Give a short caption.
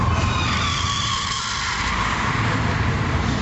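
Car drifting.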